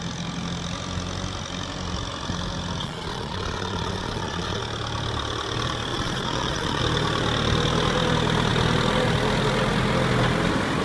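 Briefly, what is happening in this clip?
Kubota M6040SU tractor's diesel engine running steadily under load as it pulls a disc plough through dry soil.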